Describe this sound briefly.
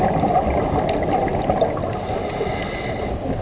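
Muffled underwater sound of a scuba dive heard through a camera housing: a steady low rush of water and exhaled bubbles.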